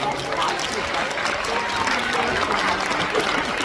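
Audience applauding steadily, with voices over it.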